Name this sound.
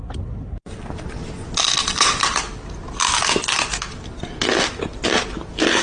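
kissing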